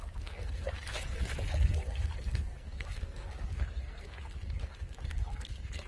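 River water lapping and sloshing around men wading and swimming neck-deep, with small splashes and a low rumble underneath.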